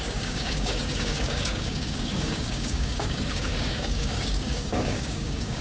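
Wooden spoon stirring pasta through a creamy courgette and bacon sauce in a large frying pan, with a few light taps and scrapes of the spoon against the pan over a steady low hiss.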